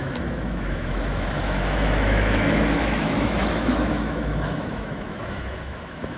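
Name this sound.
traffic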